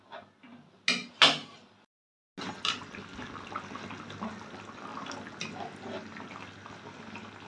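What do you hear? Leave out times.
A metal spoon scrapes and knocks against a metal kadai as it stirs chicken curry.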